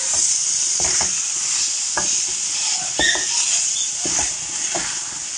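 Spatula stirring and scraping a thick cauliflower and tuna mash in a metal karahi, with irregular knocks against the pan over a steady sizzle as it fries dry.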